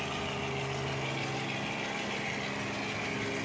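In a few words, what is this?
helicopter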